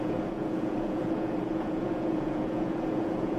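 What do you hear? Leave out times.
Steady hiss with a faint, even hum: the room tone of a small room picked up by a close microphone, with no voice or accompaniment.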